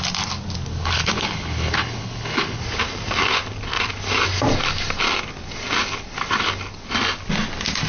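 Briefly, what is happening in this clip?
Crisp chocolate ice-cream cone being bitten and chewed with scattered crunches.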